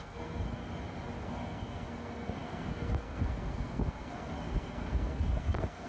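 Typhoon wind at a high-rise window during landfall: a loud, gusting rush with a deep rumble, broken by a few sharp knocks.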